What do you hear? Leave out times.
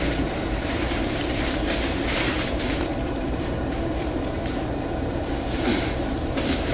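Tissue-paper stuffing rustling in bursts as it is handled and pulled out of a tote bag, over a steady low hum.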